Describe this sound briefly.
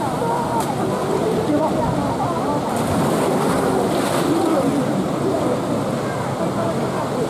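A polar bear splashing into and swimming in its pool.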